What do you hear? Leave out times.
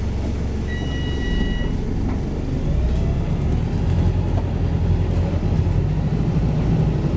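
Volvo B5TL double-decker bus's four-cylinder diesel engine heard from inside the passenger saloon, running steadily as the bus travels.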